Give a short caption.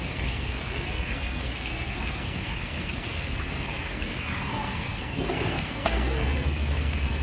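Steady rush of running water.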